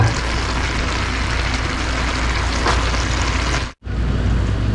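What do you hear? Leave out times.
String beans in adobo sauce, fully cooked, sizzling in a wok with a steady frying hiss.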